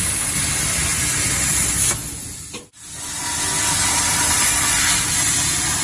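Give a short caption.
CNC plasma torch cutting 4 mm Corten steel plate: a steady, even hiss of the arc and its gas jet.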